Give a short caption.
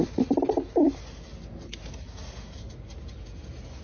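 Pigeon cooing.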